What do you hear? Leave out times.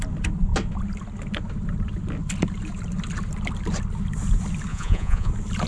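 Small boat at sea: a steady low rumble of wind and boat noise, with scattered sharp clicks and knocks as a mangrove jack is lifted by hand over the gunwale.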